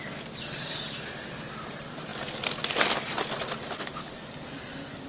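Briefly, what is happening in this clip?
Trapped sparrows fluttering and flapping their wings as they are handled into a woven bamboo basket, with scattered sharp taps, rustles and a few short bird calls.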